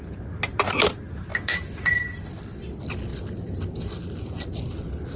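Small brass mortar and pestle: a few sharp ringing metallic clinks in the first two seconds, then soft grinding as saffron threads are crushed.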